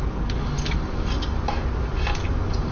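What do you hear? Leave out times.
A few faint, irregular light clicks and ticks of small handling on a workbench, over a steady low hum.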